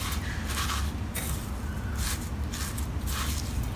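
Dry breadcrumbs rustling and crunching as a fish fillet is pressed and turned in them by hand in a stainless steel bowl: a series of short, irregular rustles over a steady low hum.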